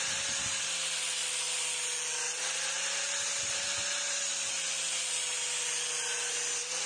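Angle grinder with a flap disc grinding a new edge onto a steel lawnmower blade: a steady motor whine, wavering slightly in pitch, over a harsh grinding hiss.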